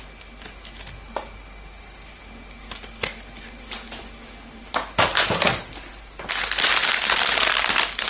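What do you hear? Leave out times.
Grocery packages set down on a tabletop with a few light knocks.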